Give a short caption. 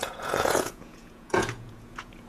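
Close-miked eating sounds: chewing with many small wet clicks.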